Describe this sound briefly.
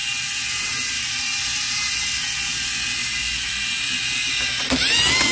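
LEGO Mindstorms EV3 robot's motors running as it drives, a steady whirr with several tones.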